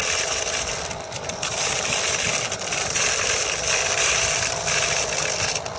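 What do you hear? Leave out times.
Small electric motor of a miniature model tractor running with a faint thin whine, with the scraping and crunching of its wheels through sand.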